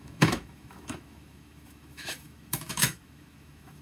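Hand-cranked die-cutting and embossing machine running a plate stack with a 3D embossing folder through its rollers, with a few sharp clunks and knocks: a loud one about half a second in and a cluster near the end as the plates come out the far side and are handled.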